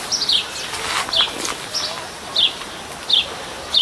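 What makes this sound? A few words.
kitten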